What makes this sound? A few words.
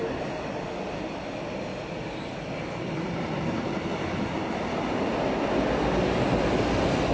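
freight train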